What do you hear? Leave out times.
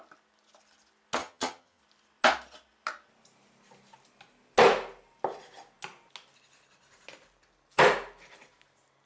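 Heavy meat cleaver chopping through a raw chicken, bone included, onto a wooden cutting board: a series of sharp chops at irregular intervals, several of them hard blows, with quieter knocks and handling sounds between.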